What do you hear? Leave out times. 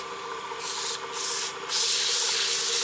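Sandpaper held against a wooden disc spinning on an electric wood lathe: a steady rubbing hiss over the motor's hum, broken several times where the paper lifts off.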